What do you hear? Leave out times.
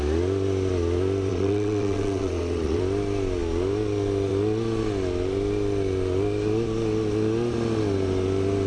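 Kawasaki ZX-6R 636 inline-four engine running at steady mid revs while the rider works the throttle.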